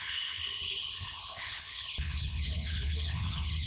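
Birds chirping in many quick, high calls, growing busier through the second half. A low rumble comes in about two seconds in.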